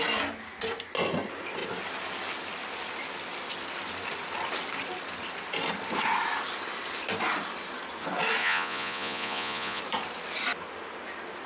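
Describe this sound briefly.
Garlic being pounded in a granite stone mortar.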